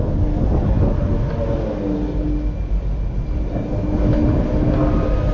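Giant pendulum ride in motion: a loud, continuous low rumble of air rushing past the microphone and the ride's machinery, with a steady hum that drops out and comes back as the arm swings.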